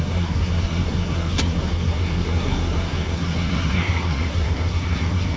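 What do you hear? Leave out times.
Farm tractor's diesel engine running steadily under load as it pulls a full trailer of chopped maize, a low even hum.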